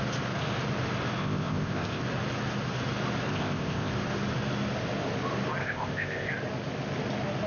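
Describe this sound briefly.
Steady low hum of fire-service engines and pumps running at a fire scene, with firefighters' voices in the background.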